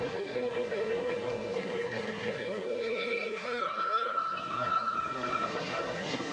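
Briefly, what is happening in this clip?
An old Reko tram with trailer rolling over the track.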